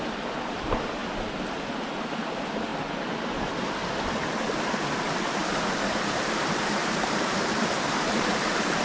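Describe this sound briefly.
Small mountain creek's water running over rocks in a steady rush.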